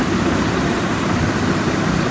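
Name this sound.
background hiss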